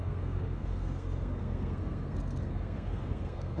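City street traffic: a steady low rumble of motor vehicle engines with road noise, a few faint clicks, and a voice starting at the very end.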